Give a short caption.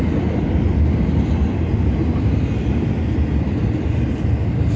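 Florida East Coast Railway intermodal freight cars rolling past: a steady rumble of steel wheels on the rails from flatcars carrying containers and highway trailers, with brief high-pitched wheel squeals.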